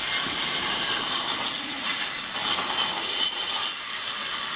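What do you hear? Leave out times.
Handheld electric power saw cutting wood.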